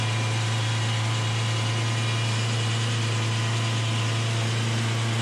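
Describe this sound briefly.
Supercharged Detroit Diesel 4-71 two-stroke four-cylinder diesel running steadily under governor, driving a Frick circular sawmill blade.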